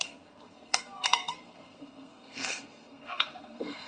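A metal utensil clinking and scraping against ceramic as sauce is scraped out of a bowl onto chicken in a baking dish. There are several sharp clinks in the first second and a half, a short scrape a little past the middle, and one more clink later.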